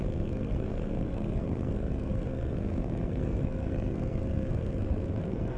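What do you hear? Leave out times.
Yamaha R1 inline-four engine running steadily at road speed.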